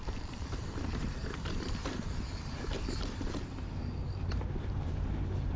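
Santa Cruz 5010 mountain bike riding over a dirt trail: a steady rumble of tyres and wind on the chest-mounted camera's microphone, with frequent irregular clicks and rattles from the bike.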